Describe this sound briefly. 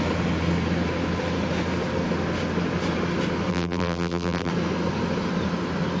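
Diesel engine of a Kubota combine harvester running steadily with a low, even hum, slowly growing fainter.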